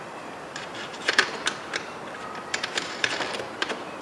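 Scattered light clicks and knocks of plastic and metal as a hand works the door mirror and its mounting inside a car door, the sharpest a little over a second in and a quicker cluster near the end.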